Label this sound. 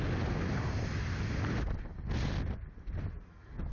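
wind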